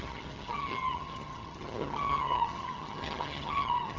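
Three short animal calls about a second and a half apart, each a held note that drops in pitch at the end, with a sharp louder sound about two seconds in.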